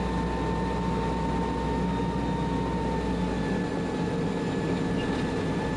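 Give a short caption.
Inside a 1994 TMC RTS transit bus: its Detroit Diesel Series 50 engine and Allison VR-731 transmission run steadily with a whine.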